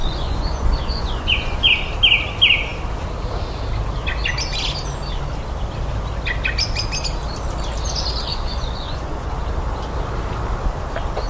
Barr Lane, Chickerell
spring, bird singing, distant horse and other animals.
27 February 2011, 12:41